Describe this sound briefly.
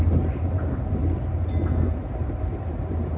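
Tokyo Monorail train running on its elevated guideway beam, heard from inside the front cab: a steady low rumble from the rubber-tyred running gear.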